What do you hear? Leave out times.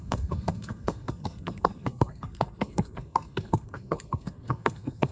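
A horse's hooves clip-clopping in a steady, even rhythm along a dirt track, with a low rumble underneath.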